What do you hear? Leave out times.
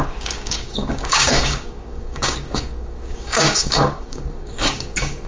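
Green fart putty (noise putty) pushed down into its plastic jar with the fingers, pressing out a series of short fart noises.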